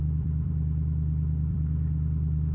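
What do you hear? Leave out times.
Truck engine starting up.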